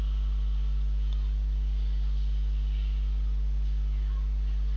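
Steady low electrical hum with a faint hiss, and a single faint click just over a second in.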